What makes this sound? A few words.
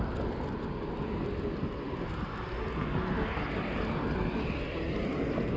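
wind noise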